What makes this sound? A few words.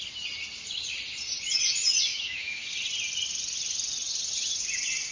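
birds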